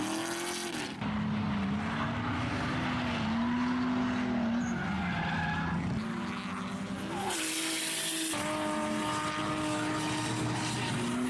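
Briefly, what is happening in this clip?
Drift cars' engines revving hard, pitch rising and falling as they hold slides, over the hiss and squeal of spinning, skidding tyres.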